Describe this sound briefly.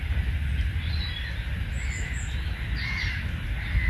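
Birds calling outdoors.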